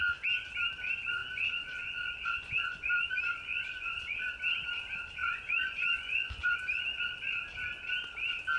At dusk, the Coqui frogs — an invasive species from Pure Rico — begin peeping. It’s the males who make this sound. They make a low ‘CO’ then a high pitched ‘QUI!’ at a fairly earsplitting volume (>100dB). The ‘CO’ means, “Hey other frog dudes, stay away, this is my turf” and the ‘QUI’ means, “Heyyyy ladies….” Recorded in MS stereo using an android phone and a zoom AM7 USB microphone / preamp.
9 June 2022, 20:00